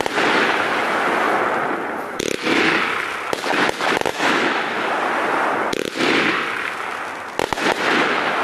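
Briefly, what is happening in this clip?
Weco 'Black Widow' 36-shot XXL brocade firework battery firing.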